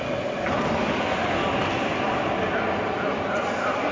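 Echoing sports-hall ambience: a steady, loud din of voices from the spectators and corners around a kickboxing ring, with one brief knock about two-thirds of a second in.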